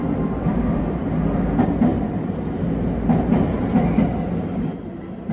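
521 series electric train pulling into the platform: a steady rumble with wheels clacking over rail joints, and a high squeal that starts about three and a half seconds in and lasts nearly two seconds.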